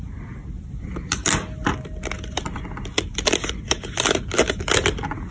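Small paperboard packaging boxes being handled: an irregular run of sharp clicks, taps and scrapes as the cardboard knocks and rubs together, starting about a second in.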